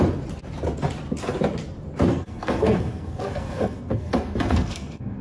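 Groceries being put away in a refrigerator: a run of irregular knocks, clunks and scrapes as a jar and a cardboard case of soda cans are set on and pushed along the shelves, stopping a little after four and a half seconds in.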